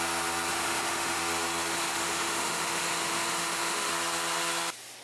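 Mirka random orbital sander running steadily on a cherry tabletop during its final 240-grit sanding: an even hum with a hiss of sanding. It cuts off suddenly about four and a half seconds in, leaving faint room tone.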